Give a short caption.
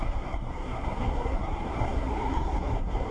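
Motorcycle riding at road speed: steady wind rush on the microphone over the running engine and tyre noise.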